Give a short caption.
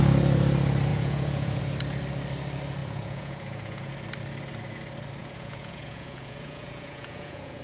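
Road vehicle engines.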